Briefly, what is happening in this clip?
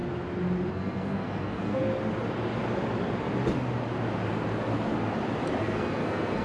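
Downtown street traffic running steadily.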